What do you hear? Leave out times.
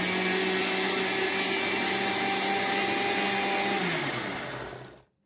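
Mixie (mixer grinder) running at speed, churning milk cream with ice water into butter.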